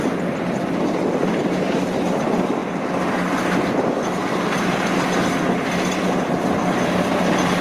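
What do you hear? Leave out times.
Kubota DC60 combine harvester's diesel engine running under load while it cuts and threshes rice: a steady mechanical drone that grows gradually louder as the machine comes closer.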